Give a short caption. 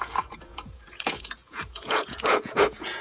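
Metal clinks and knocks of a tin bee smoker's body and lid being handled.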